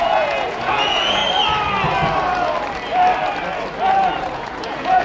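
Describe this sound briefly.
Football match sound: shouts and scattered dull thumps of the ball being kicked.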